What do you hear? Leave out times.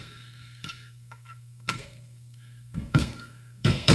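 Light hammer taps on a plastic seal installer, driving valve stem seals down onto the valve guides of a cylinder head. About a dozen sharp taps, singly and in quick pairs, with pauses between.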